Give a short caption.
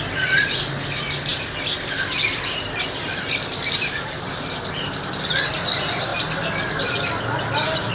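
Many small caged birds, lovebirds among them, chirping and chattering: a dense, continual stream of short, high, shrill chirps with a few whistled glides mixed in.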